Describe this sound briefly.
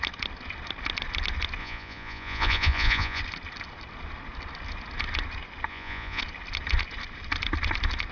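Mountain bike riding down rocky singletrack, heard from a helmet-mounted camera: a low, gusting wind rumble on the microphone with frequent clatter and knocks as the tyres and bike go over loose rocks.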